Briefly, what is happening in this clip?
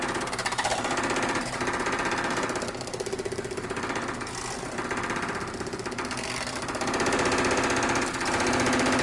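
Whiting Quickwork power hammer running, its ram hammering a sheet-metal panel between the dies.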